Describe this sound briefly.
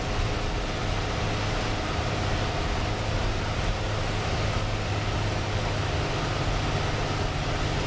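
Converted school bus's engine running under steady load with tyre and road noise, heard from the driver's seat while driving through a road tunnel.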